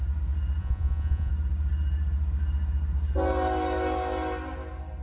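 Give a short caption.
An approaching freight train's diesel locomotive rumbles low and steadily.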